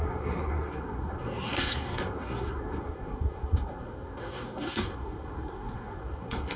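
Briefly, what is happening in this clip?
Bicycle shift cable housing and rear derailleur being handled by hand.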